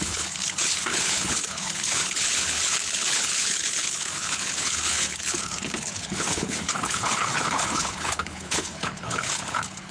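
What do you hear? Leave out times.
Cardboard boxes and the packages inside them being handled: rustling, crinkling and small knocks and scrapes, with scattered voices in the background.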